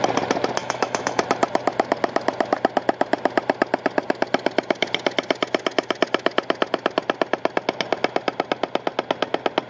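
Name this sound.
pneumatic impactor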